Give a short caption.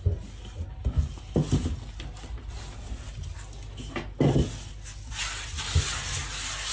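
Pizza dough being worked on a floured silicone pastry mat.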